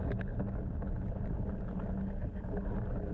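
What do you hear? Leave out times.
Steady loud rumble of a gravel bike being ridden, tyre and wind noise on the microphone, with a constant low hum under it.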